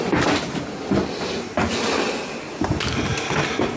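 A few light, irregular knocks and clicks in a small cabin, from footsteps and handling as someone moves through the boat's galley.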